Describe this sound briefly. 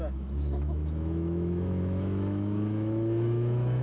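Mazda Miata MX-5 NA's four-cylinder engine heard from inside the cabin at track speed.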